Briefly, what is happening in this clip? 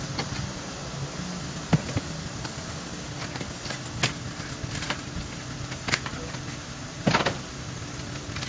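Metal tubing frame being handled and loaded onto a junk trailer: about half a dozen scattered clanks and knocks.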